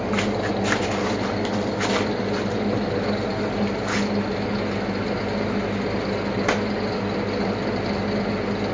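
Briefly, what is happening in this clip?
A steady low electrical hum of running equipment, with scattered sharp clicks and knocks from someone moving about and handling things.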